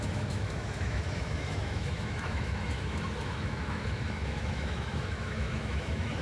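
Tank cars of a BNSF crude oil unit train rolling past close by, making a steady low rumble of wheels on rail.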